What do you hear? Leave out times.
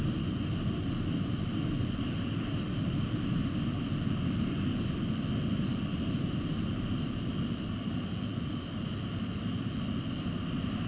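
Steady high-pitched insect trilling, as a continuous chorus, over a constant low rumble of wind and surf.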